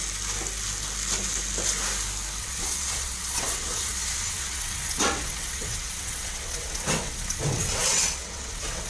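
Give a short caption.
Puran, a mash of chana dal, ghee, jaggery and sugar, sizzling steadily in a metal kadhai as the jaggery and sugar melt into it. A spatula stirs it, with scattered scrapes and knocks against the pan.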